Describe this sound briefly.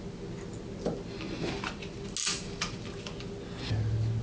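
Handling noise from a hand PEX press tool being worked and set down on the table: a few clicks.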